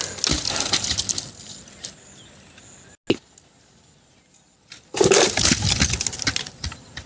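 Palmyra palm fruit bunches cut from the treetop crashing onto dry ground and dead fronds: one crash at the start and another about five seconds in, each trailing off in a second or two of rattling, with a single sharp knock between them.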